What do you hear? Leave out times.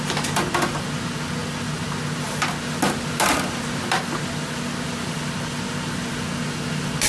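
Arc welder tacking a piece onto a cast exhaust manifold.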